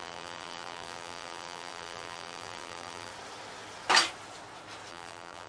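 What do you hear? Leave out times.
Firefly squid, greens and tomatoes sizzling and simmering in olive oil and pasta water in a stainless steel frying pan: a steady hiss.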